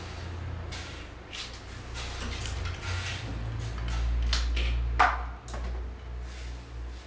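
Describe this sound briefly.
Plastic hand shower holder being fitted to a tiled wall and screwed on with a hand screwdriver: scattered clicks and scrapes of plastic and screw.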